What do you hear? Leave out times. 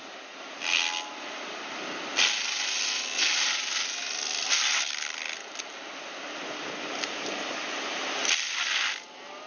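FAE SCL/EX/VT excavator-mounted stump grinder chewing down a tree stump: the toothed rotor runs continuously.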